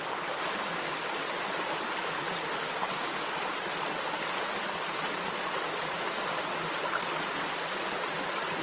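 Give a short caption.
Shallow rocky mountain stream flowing over stones, a steady rushing.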